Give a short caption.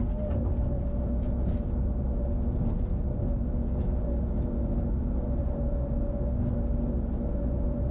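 Skid steer loader engine running steadily, heard from inside the cab, as its bucket grades dirt and stones, with a few sharp knocks along the way.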